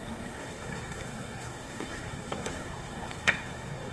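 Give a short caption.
Meat broth for sinigang bubbling at a boil in a stainless steel pot, stirred with a ladle that knocks sharply against the pot several times. The meat is being boiled to make it tender.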